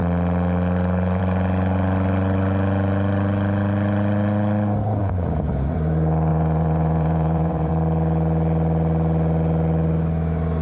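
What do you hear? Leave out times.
Dodge SRT-4's turbocharged 2.4-litre four-cylinder, fitted with big cams and a big turbo, heard at the MPx titanium dual exhaust under acceleration.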